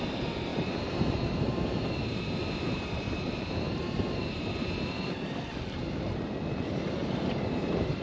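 Piscifun Kraken deep-drop reel winding in line under load with a steady motor whine that wavers slightly in pitch, over wind and sea noise.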